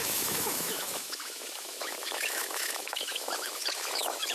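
Two sharp knocks at the start, then faint scattered crackling and ticking from meat sizzling on a small camp grill.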